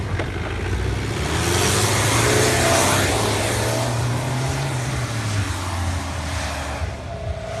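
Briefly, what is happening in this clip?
Off-road SUV engines revving up and down as they drive a dirt course, the pitch rising and falling several times.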